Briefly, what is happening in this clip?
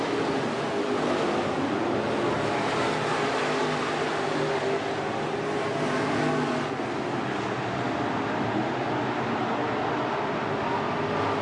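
A pack of IMCA Modified dirt-track race cars running laps, their V8 engines sounding together in a steady loud drone, several engine pitches rising and falling as the cars go through the turns.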